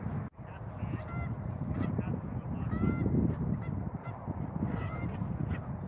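A flock of geese honking repeatedly, many short calls overlapping, over a steady low rumbling noise. The sound drops out briefly about half a second in.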